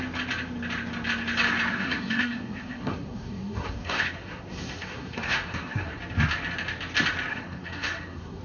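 Hard plastic Marbleworks marble-run pieces clicking and rattling as they are handled and fitted together, in irregular clusters of small clicks.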